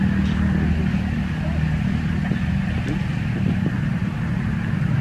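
A running engine's steady low drone, with a few faint clicks in the middle of it.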